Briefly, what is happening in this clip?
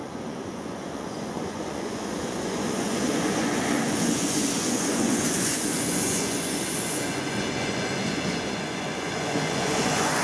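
EP2K electric locomotive and its passenger coaches passing, the wheels clattering steadily over the rails, with a couple of brief wheel squeals.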